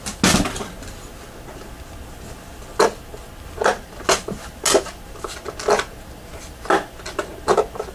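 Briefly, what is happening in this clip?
About ten sharp plastic clicks and knocks at irregular intervals as a portable battery-powered radio cassette player is handled: its battery compartment is closed up and its controls are worked.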